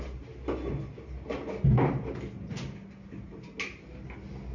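Sharp clicks and knocks of wires, connectors and meter probes being handled and connected at a repair bench to a bare charger circuit board, the loudest about one and a half seconds in, over a faint low hum.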